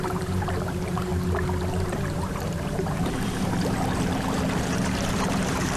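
Battery-powered electric motor driving a kayak, humming steadily, its hum changing pitch a little over one and a half seconds in and again about a second later.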